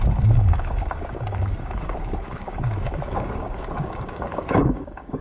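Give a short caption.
Muffled underwater noise picked up through a waterproof camera housing during night spearfishing.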